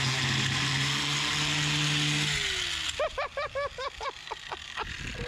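Corded electric angle grinder running with a cut-off wheel against a metal bar, a steady motor tone with a harsh grinding hiss; about two seconds in it is switched off and its pitch falls as it spins down. Laughter follows.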